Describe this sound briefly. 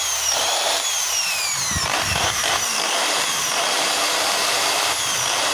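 Bosch Super Hobby 400 W electric drill running continuously on a test after new non-original carbon brushes were fitted, its motor whine rising and falling in pitch again and again as the speed changes. It runs strong, with good power.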